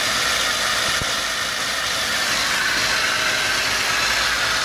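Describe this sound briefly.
Peugeot 205 GTi four-cylinder fuel-injected engine idling steadily in the engine bay. It is running quite rough on its first run after being swapped into the car, before being tuned up.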